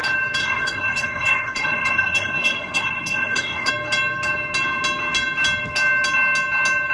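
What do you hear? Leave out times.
Mechanical railroad crossing bells ringing steadily in rapid, even strokes, each stroke leaving a sustained ringing tone. The crossing is falsely activated, with no train present, because the island circuit is detecting something that isn't there.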